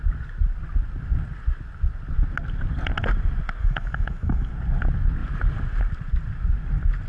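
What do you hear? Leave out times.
Paddling a kayak down a river: a steady rush of moving water around the hull and paddle strokes, with a low, gusty rumble of wind on the microphone and a few sharp clicks now and then.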